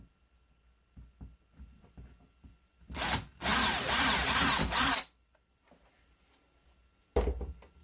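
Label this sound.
electric drill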